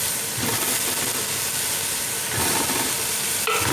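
Chicken pieces, onion, bell pepper and freshly added potato chunks sizzling in oil in a large aluminium pot. There is a steady frying hiss, then a single sharp knock on the pot near the end as a wooden spoon goes in to stir.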